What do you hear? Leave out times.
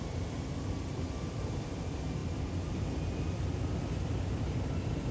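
Boeing 757-200's Rolls-Royce RB211 turbofan on a high-power ground run, a loud jet roar with a deep rumble and a thin whine.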